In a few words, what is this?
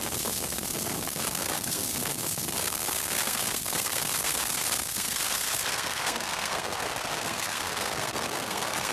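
wind noise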